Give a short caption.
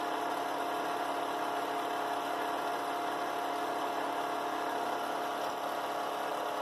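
A cheap drill press, set up as a grinder for sharpening a carbide end mill, running steadily. Its motor gives an even hum with a constant whine.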